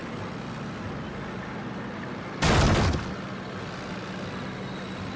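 Tank engine and tracks running steadily, with a loud crash a little over two seconds in as the tank breaks through a fence.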